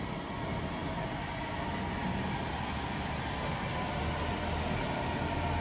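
Steady machinery noise of a working pipe fabrication hall: a continuous mechanical rumble with a low drone that grows a little stronger about three and a half seconds in.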